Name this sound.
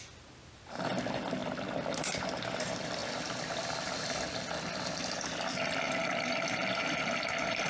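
bong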